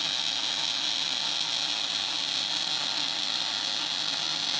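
MIG welding arc from a Lincoln 210 MP running a bead on steel plate with the wire feed speed set too high: a steady, aggressive hiss that cuts off suddenly at the end.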